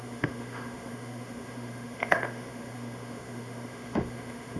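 Plastic glue bottle being squeezed and handled over card: a few soft clicks and knocks, the loudest about two seconds in, over a steady low hum.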